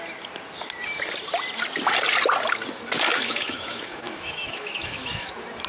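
Shallow water in a small inflatable paddling pool splashing and sloshing as a toddler wades and stamps about in it, in a few short irregular splashes, the biggest around two and a half seconds in.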